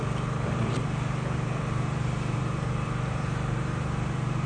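A steady low mechanical hum, even throughout, with nothing else prominent over it.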